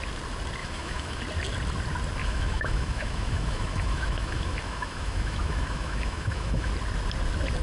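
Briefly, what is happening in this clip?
River current heard underwater over a shallow gravel bed.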